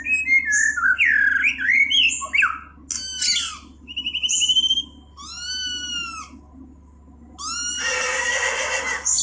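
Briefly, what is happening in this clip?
Recorded birdsong played back by the app's bird button: a busy mix of chirps, trills and whistles.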